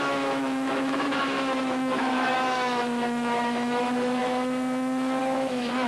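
Racing car engines running hard on the circuit, a continuous engine note that sags slowly in pitch and shifts again near the end.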